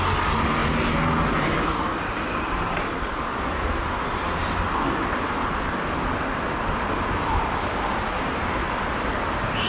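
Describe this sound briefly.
Street traffic.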